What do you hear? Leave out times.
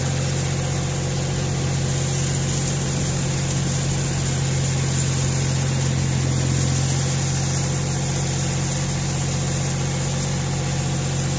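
John Deere 5045 tractor's diesel engine running steadily as the tractor drives at an even pace.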